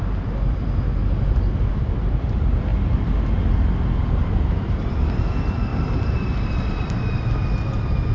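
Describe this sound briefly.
City street traffic rumbling steadily.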